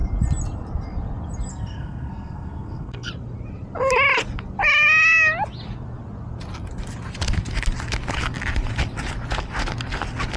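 A cat meows twice about four seconds in: a short wavering call, then a longer one that dips slightly in pitch. A run of light ticks and taps follows.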